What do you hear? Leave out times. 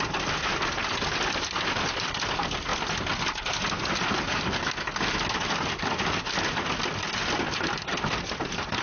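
Heavy rain falling on window glass: a dense, steady hiss full of fine, crackling drop hits, which cuts in abruptly just after a brief gap.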